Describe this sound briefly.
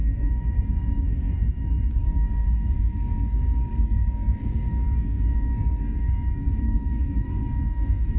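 Airliner cabin noise in the climb after takeoff: a steady deep drone of engines and rushing air, with a steady whine above it.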